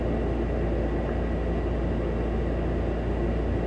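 Steady low room hum with a faint hiss, unchanging throughout.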